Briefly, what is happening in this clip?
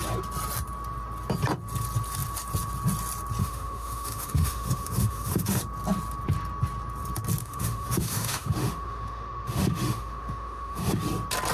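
Chef's knife chopping red pepper and red onion on a plastic chopping board: irregular sharp knocks of the blade on the board.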